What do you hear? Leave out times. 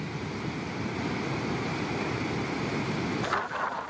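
Water rushing out through the open spillway gates of the Tungabhadra dam as a steady, loud rush of falling water.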